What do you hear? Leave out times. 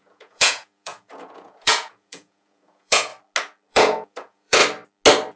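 Small neodymium magnetic balls clicking sharply as they snap onto one another, in irregular single clicks and quick runs.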